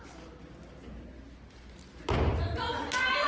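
A step team's stomp on a wooden stage: a pause, then a single loud stomp about two seconds in, followed by two sharp smacks and a performer starting to shout the next chant, all echoing in a large hall.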